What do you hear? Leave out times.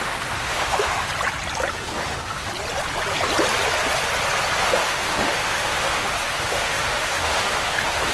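Small waves lapping on a beach.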